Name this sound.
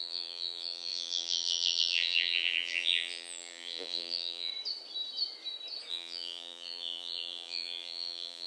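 bird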